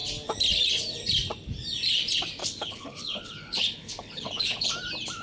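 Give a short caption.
Chickens clucking in a coop, over a constant chatter of many short, high-pitched chirps.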